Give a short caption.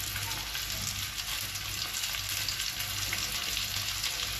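Breaded chicken breast cutlets frying in a little olive oil in a nonstick pan: a steady sizzle full of fine crackles.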